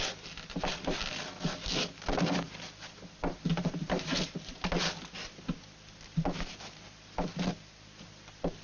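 Scuffling bodies: a string of irregular thuds, knocks and clothing rustles, unevenly spaced, loudest about two and a half seconds in.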